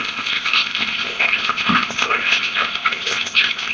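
Olive oil sizzling with frequent small crackles as a whole onion, cut into a flower shape and dusted with wheat flour, fries in a small saucepan.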